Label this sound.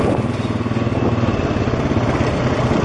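ATV engine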